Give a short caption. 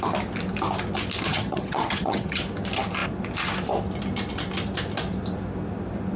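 A block of cheese being grated by hand on a Pampered Chef handheld grater.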